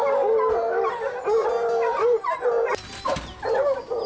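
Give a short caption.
Hunting hounds baying from the truck's dog box: a strike, the dogs having winded an animal's scent.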